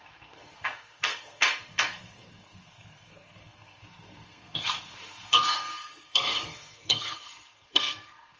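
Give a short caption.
A metal spatula scraping and clanking against a steel wok during stir-frying, in irregular strokes with a metallic ring on many of them, over a faint sizzle of the frying food.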